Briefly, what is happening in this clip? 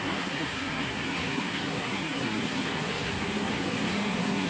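Steady road traffic noise.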